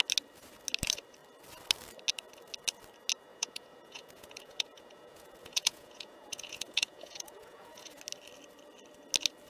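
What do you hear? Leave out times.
Green painter's tape being peeled off freshly spray-painted cast-iron vise parts: irregular crackling rips and sharp clicks over a faint steady hum.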